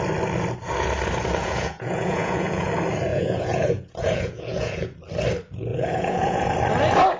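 Black-and-tan dog growling, guarding a beer bottle while a hand touches its head: a resource-guarding warning. Long unbroken growls give way to several short growls near the middle, then one long growl that builds to its loudest just before it stops.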